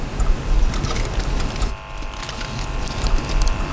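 Lo-fi background noise bed made from home-recorded Foley samples: a steady low hum and hiss from a droplet-free stretch of a water-droplet recording, with a faint electric-razor drone and scattered small clicks.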